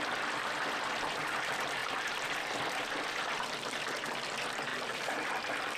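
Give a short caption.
Battered frogs deep-frying in a wide tray of hot oil: a steady, even sizzle with bubbling and fine crackle.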